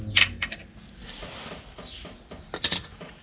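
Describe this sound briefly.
Scattered clicks, taps and a few sharper metallic knocks from hand tools working on a classic Alfa Romeo Giulia's clutch slave cylinder and its fittings.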